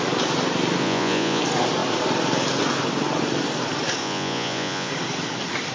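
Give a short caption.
Steady outdoor background hiss with a few faint, brief ticks and chirps over it.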